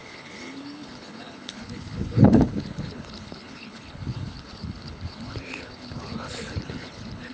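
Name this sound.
voices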